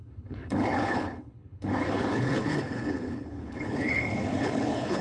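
Electric mixer grinder with a steel jar running briefly, first a burst of about half a second, then after a short pause a run of about four seconds. It is pulsing chopped banana flower into a coarse ground-dal batter, only mixing it and not grinding it smooth.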